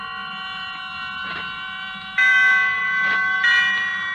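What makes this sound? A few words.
chimes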